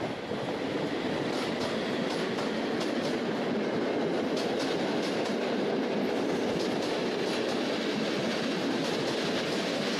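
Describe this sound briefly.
A passenger train hauled by an EP07 electric locomotive running into a station.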